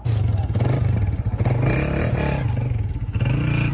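Honda 125 motorcycle's single-cylinder four-stroke engine revved repeatedly through its exhaust silencer, the pitch rising and falling with each blip of the throttle. It gets suddenly louder just after the start.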